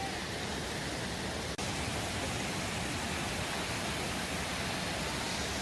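Steady rush of water spraying and pouring down from a children's water-play structure, with a momentary dropout about one and a half seconds in.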